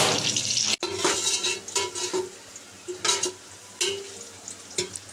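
Sliced onions frying in hot oil in a metal pot, stirred with a perforated metal skimmer: a dense sizzle for about the first second, then separate scrapes and clinks of the skimmer against the pot about once a second over a fainter sizzle. The onions are being fried toward golden brown.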